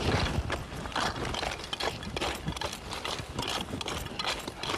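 Hand weeders (khurpa) scraping and chopping into the soil and weeds in quick, irregular strokes, with the rustle of leaves being pulled.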